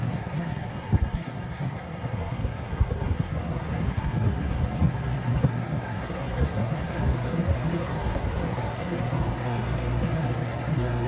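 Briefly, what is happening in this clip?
Jacobsen AR250 ride-on rotary mower's engine idling steadily, a constant low hum.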